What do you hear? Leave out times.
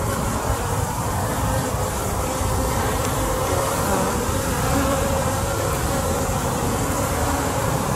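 Honeybees buzzing in flight around their hive entrances on a winter cleansing flight: a steady hum of many wings, wavering slightly in pitch.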